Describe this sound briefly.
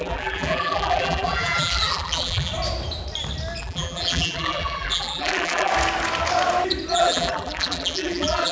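Basketball being dribbled on a hardwood gym floor during live play. Repeated bounces ring in the large hall, mixed with voices from the players and people courtside calling out.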